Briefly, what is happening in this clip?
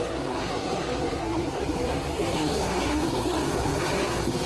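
A field of 410 sprint cars racing on a dirt oval, their V8 engines running hard at speed.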